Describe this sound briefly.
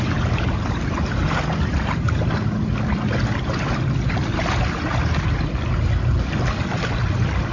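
Shallow seawater lapping and rippling over a sandy shore at the tide's edge, with a steady low rumble underneath.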